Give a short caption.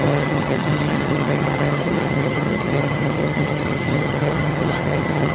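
An electric multiple unit train passing slowly on a curve.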